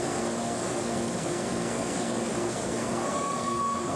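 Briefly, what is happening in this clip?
Steady industrial machinery noise of a steel mill: a constant rumble with a low hum.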